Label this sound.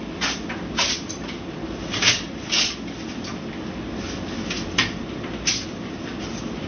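household cleaning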